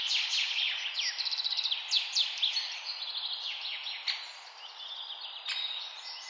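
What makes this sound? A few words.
bird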